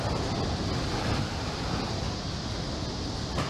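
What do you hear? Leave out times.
Freight cars of a long mixed freight train rolling past: a steady rumble of steel wheels on rail, with repeated clacking as the wheel sets pass over the rail joints.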